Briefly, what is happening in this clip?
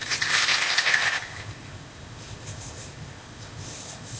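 Aerosol can of rubber film paint spraying in many short, quick bursts as the nozzle is tapped over a car side mirror.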